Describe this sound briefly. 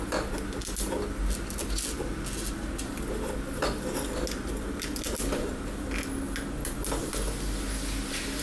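Scattered light clicks, taps and scrapes of plastic and metal as a two-pin plug and a plastic bulb holder are handled and their small terminal screws are turned with a screwdriver, over a faint steady hum.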